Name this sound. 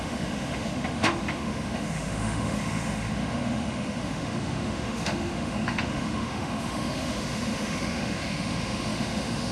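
backhoe loader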